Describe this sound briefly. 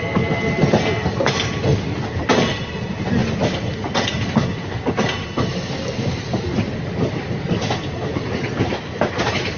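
Passenger coach of an Indian express train running on the rails, heard from on board: a steady rumble with the wheels clattering irregularly over rail joints.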